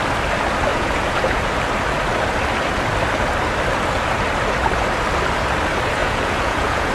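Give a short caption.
Steady running water of a small stream, an even rushing with no separate drops or splashes.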